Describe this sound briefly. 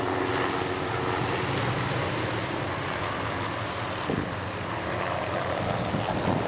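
Small helicopter in flight carrying a lime-spreader bucket on a sling, its rotor and engine running steadily.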